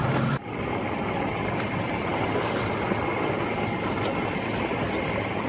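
Steady wind and water noise aboard a boat at sea, with a faint high steady whine. Under half a second in, a deep boat-engine hum cuts off abruptly.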